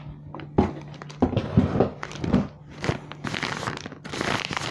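Plastic packaging of a diamond painting kit crinkling as it is handled, in irregular rustles that grow louder about three and a half seconds in.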